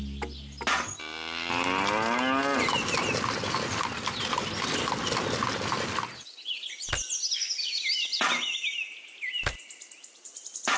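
Cow mooing, its call rising in pitch, followed by a run of even clicking. High bird chirps come in the middle, and another moo begins near the end.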